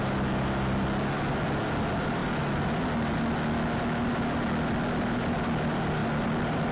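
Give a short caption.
Off-road vehicle engine running.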